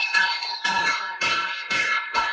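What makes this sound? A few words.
temple bell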